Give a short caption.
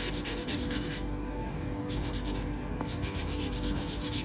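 A purple crayon rubbing on paper as an area is coloured in, near-continuous with a few short pauses.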